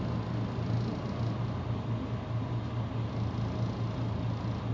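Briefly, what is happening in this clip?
KiHa 54 diesel railcar's engine running with a steady low hum, heard from the vestibule inside the car.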